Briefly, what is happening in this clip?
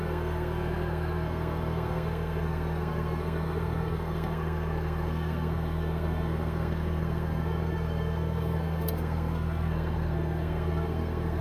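Bulldozer engine running steadily at a constant speed, a deep even hum that holds the same pitch throughout.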